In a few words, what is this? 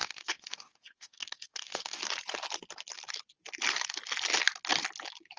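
plastic wrapper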